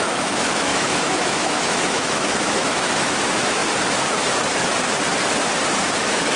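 Whitewater rapids rushing steadily, a dense, even noise of churning river water.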